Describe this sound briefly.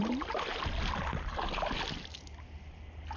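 Hooked eel thrashing at the water's surface.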